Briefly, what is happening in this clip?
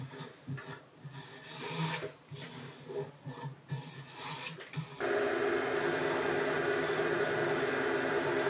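Mesh abrasive sanding a wooden workpiece spinning on an Axminster AW355 wood lathe: a steady rubbing hiss with the lathe running.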